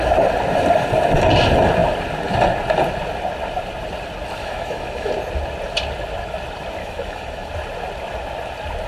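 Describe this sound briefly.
Pool water heard from underwater: the churning and splashing of swimmers' strokes and kicks.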